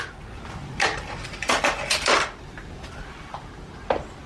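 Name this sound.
air rifle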